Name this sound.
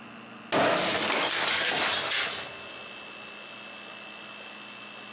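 glass bottle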